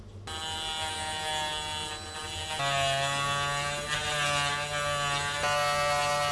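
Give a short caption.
Gas torch burning.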